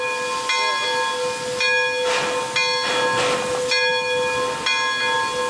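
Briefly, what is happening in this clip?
Pere Marquette 1225, a 2-8-4 Berkshire steam locomotive, hissing as steam escapes around its front end.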